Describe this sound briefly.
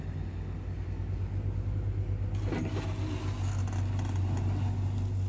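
Tracked excavator's diesel engine running steadily under hydraulic load as it scoops and loads crushed stone into a dump truck.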